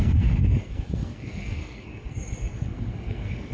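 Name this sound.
towel rubbing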